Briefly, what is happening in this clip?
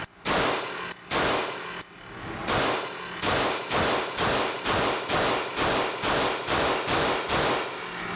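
Glock 21 pistol firing .45 ACP Hornady Critical Duty 220-grain +P rounds in an indoor range.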